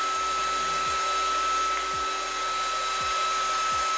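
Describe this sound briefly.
ZVS induction heater running with a crucible glowing inside its work coil: a steady whine over a continuous hiss, the whine edging slightly higher in pitch.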